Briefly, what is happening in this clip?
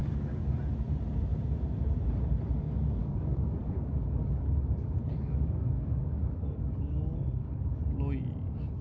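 Steady low rumble of a car travelling on a paved road: engine and tyre noise.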